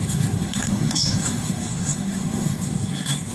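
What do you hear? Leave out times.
Young coconut-leaf strips rustling and crackling faintly as they are threaded and pulled through a woven ketupat casing.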